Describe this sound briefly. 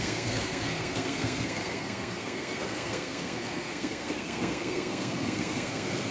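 Märklin H0 model train, a BR 74 tank-engine model pulling open freight wagons, running on the layout's track: a steady rolling rumble of the small electric motor and the wheels on the rails.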